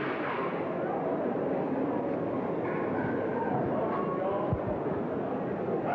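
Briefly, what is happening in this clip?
Crowd chatter in a hall, with Staffordshire Bull Terriers barking and yipping among the voices.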